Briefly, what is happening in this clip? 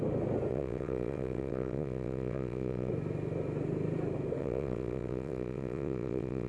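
Motorcycle engine running as the bike rides along, heard from the rider's seat with a rush of wind noise.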